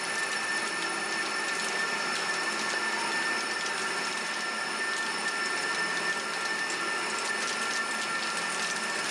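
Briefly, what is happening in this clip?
Hwacheon Hi-TECH 450AL YMC CNC turning center cutting metal: a steady machining whine with high ringing tones from the spindle and cutting tool.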